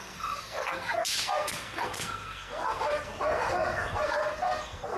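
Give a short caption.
German Shepherd barking rapidly and without pause, a long run of repeated barks: the alert barking of a protection-trained guard dog in bark-and-hold work.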